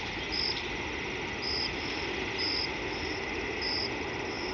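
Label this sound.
insect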